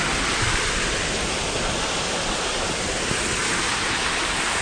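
Steady, even hiss of background noise with no other sound in it.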